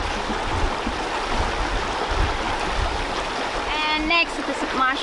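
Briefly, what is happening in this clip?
Steady rush of a shallow river running over rocky rapids, with low rumbles of wind on the microphone now and then.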